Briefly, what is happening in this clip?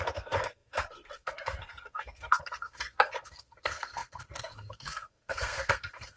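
A gloved hand tossing seasoned crab legs in a plastic bowl: wet squelching with hard crab shells clicking and knocking against each other, in irregular handfuls with short pauses.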